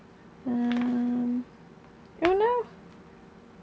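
Two short vocal calls: a level call about a second long, then a shorter one that rises and falls in pitch.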